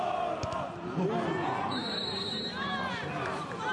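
Several men's voices shouting and calling over one another during football play: players and spectators reacting to goalmouth action.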